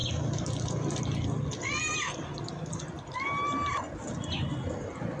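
A cat mewing twice: two short, high calls about a second and a half apart, the first slightly bending in pitch, the second held level.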